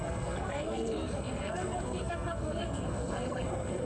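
Voices talking over a steady low rumble of airport terminal background noise.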